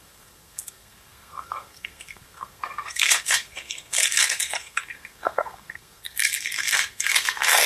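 Clear plastic shrink-wrap crinkling and tearing as it is pulled off a pack of game cards, in a few rustling bursts starting about three seconds in.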